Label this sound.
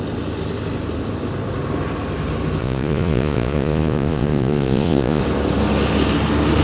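engine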